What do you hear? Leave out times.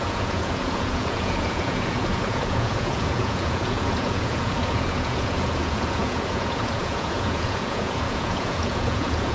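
Steady rushing noise with no distinct events.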